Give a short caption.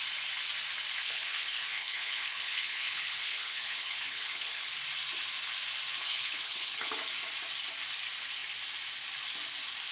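Marinated chicken pieces sizzling steadily in hot oil in a pan, with a few faint clicks of metal tongs turning the pieces.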